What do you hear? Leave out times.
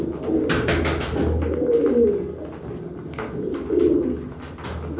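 Several domestic pigeons cooing over and over, their low throaty calls overlapping, mixed with scattered sharp clicks.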